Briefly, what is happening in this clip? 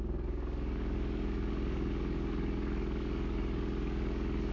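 Two-cylinder outboard motor running steadily at low power on only one cylinder, one cylinder having quit; the owner hopes for something simple like a bad spark plug.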